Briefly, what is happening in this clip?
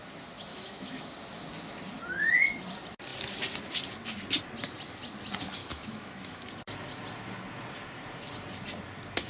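Outdoor bird calls at dawn.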